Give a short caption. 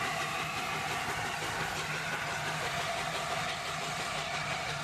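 LNER A4 streamlined steam locomotive hauling a passenger train past, its exhaust and the coaches' wheels on the rails making a steady, continuous noise.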